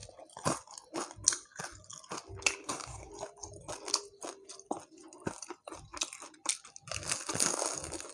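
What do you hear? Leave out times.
Close-miked chewing and crunching of crispy deep-fried catfish (lele krispy), a steady run of small crisp crackles as the battered fish is bitten, chewed and pulled apart by hand, with several louder crunching spells.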